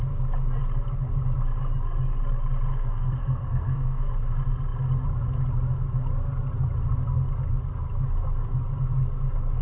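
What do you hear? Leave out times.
A 20 hp Mariner outboard motor running at a steady cruising speed, heard as a low, even drone.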